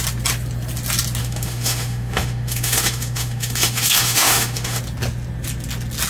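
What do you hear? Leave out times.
Foil trading-card pack wrappers being torn open and crinkled, with cards handled and stacked, in irregular short bursts over a steady low hum.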